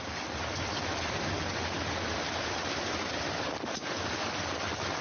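Heavy rain falling and runoff water rushing over gravelly ground: a steady hiss.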